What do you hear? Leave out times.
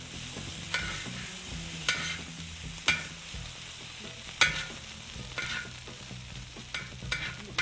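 Metal spatula scraping and clanking across a steel discada (plow-disc wok) as diced hash-brown potatoes are pushed to its edge, over a steady sizzle of frying.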